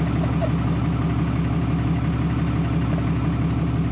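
Pickup truck's engine running steadily, heard from inside the cab while driving, as an even low hum.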